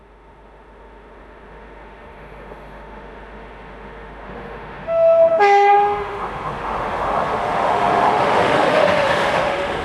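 Class 57 diesel locomotive approaching and sounding a two-tone horn, a high note then a low a half, about five seconds in. It then runs past, its engine and wheel noise swelling loud and fading away.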